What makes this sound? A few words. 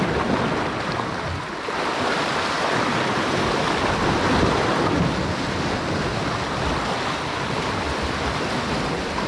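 ocean waves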